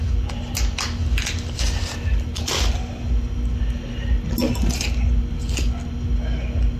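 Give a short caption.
Scattered light clicks and rustles of hands handling small fishing tackle, a plastic tackle packet and line.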